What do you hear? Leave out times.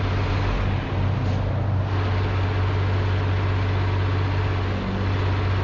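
Ursus 1201 tractor's diesel engine running steadily under load, a deep continuous drone with a few brief dips.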